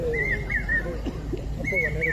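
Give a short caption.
Birds calling with short, repeated arching chirps, over overlapping distant voices and a low background rumble.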